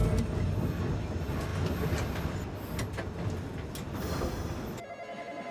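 Vintage electric tram running on rails, heard from inside the cab: a steady rumble of wheels on track with scattered clicks and knocks, slowly fading. It cuts off abruptly about five seconds in.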